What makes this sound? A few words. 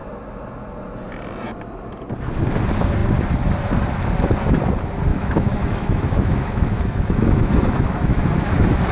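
wind noise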